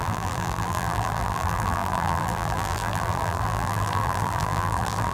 Joneliskes, Lithuania, in the tipi tent
first part: listening inside the tipi, second part - listening vibrations with contact mics
23 September 2018